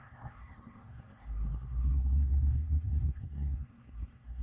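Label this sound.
insects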